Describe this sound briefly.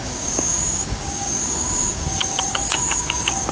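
Insects outdoors.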